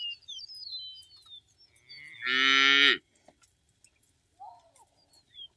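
A cow moos once, short and loud, about two and a half seconds in. Small songbirds chirp and whistle before it.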